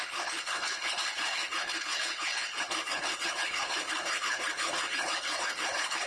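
An old, blunt farrier's rasp filing a red-hot steel punch in quick, even back-and-forth strokes. It is taking off ingrained scale and a thin layer of surface metal to smooth the finish.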